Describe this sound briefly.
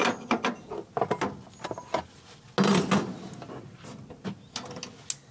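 Metal clinks and clatter of a burner cap being seated by hand on a stainless gas camp stove.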